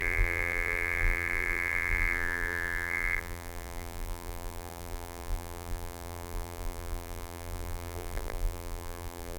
a late evening recording of a European nightjar (or common goatsucker). It was flying from one grove to another and continuing its call. away in the distance someone tormenting a chainsaw. dogs barking (roland r-07)